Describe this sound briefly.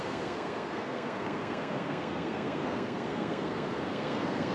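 Sea surf breaking on a beach: a steady noisy wash that swells and eases slowly.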